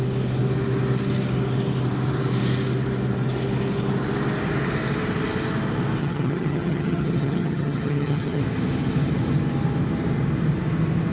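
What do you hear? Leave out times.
Claas Jaguar 840 forage harvester chopping maize, a steady loud drone from the running machine with a hiss over it, alongside a tractor pulling the trailer.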